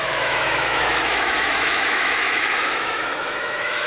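Turbine-powered scale model Bell 412 helicopter, with a Jakadofsky Pro 5000 turbine and a 2.5 m rotor, flying past overhead: steady turbine whine and rotor noise that swells to a peak about two seconds in, then eases off.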